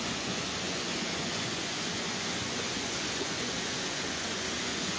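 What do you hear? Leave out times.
Flooded river, muddy water rushing and churning over rocks in rapids with a steady, even rush. The river is swollen and rising after heavy storm rain.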